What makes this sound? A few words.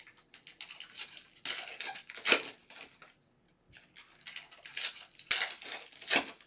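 foil wrapper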